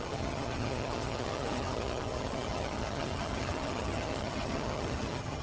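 Steady low vehicle-engine rumble with an even hiss over it and no distinct knocks or changes.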